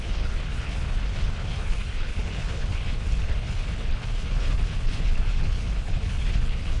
concrete tube, probably for wastewater once, now only for winds
Muggia, Trieste, Italy, 6 September